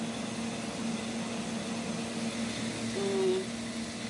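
Steady kitchen hum with an even rush of noise behind it while noodles cook in a pan on a gas stove, with a sharp click at the very end.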